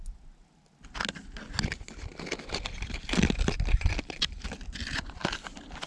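Clear plastic jighead pack being opened and handled: irregular crinkling and clicking of plastic, starting about half a second in and stopping shortly before the end.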